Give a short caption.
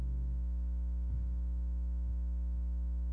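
Steady electrical mains hum with evenly spaced overtones, the loudest sound throughout.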